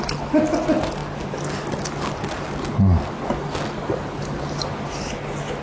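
A man chewing spicy braised chicken stew with potato, with soft wet mouth clicks, and a short low grunt about three seconds in.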